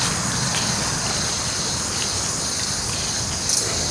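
Insects droning steadily in a high pitch over a low rumble, with a few faint clicks.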